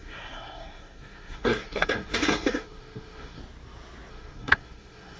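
Gear being handled and knocked about in a small ice-fishing house: a quick cluster of rattles and knocks about two seconds in, then two single sharp clicks near the end.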